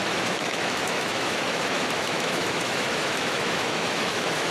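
A river rushing steadily, a constant hiss of running water.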